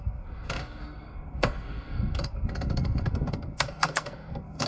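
Wooden porch framing knocking and clattering as a section is lowered down. Irregular sharp knocks, some single and some in quick rattling runs, over a low rumble.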